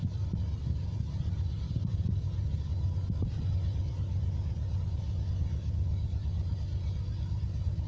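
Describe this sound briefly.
Diesel locomotives of an approaching Union Pacific freight train, a steady low rumble growing gradually louder as the train nears.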